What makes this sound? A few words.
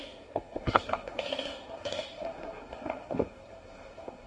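footsteps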